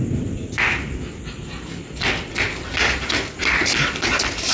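An irregular run of sharp taps or slaps: a single one about half a second in, then many in quick succession from about one and a half seconds in.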